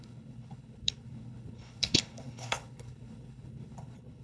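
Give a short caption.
Plastic Lego bricks being handled and pressed together: scattered sharp clicks and small rattles.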